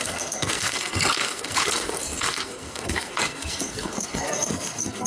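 Hoofbeats of a paint horse walking on a gravel driveway, an uneven series of crunching steps.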